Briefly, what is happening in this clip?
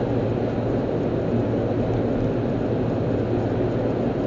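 Steady road and engine noise inside a car's cabin at freeway speed: a low, even drone with tyre and wind rush.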